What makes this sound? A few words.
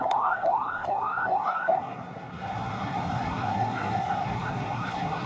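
siren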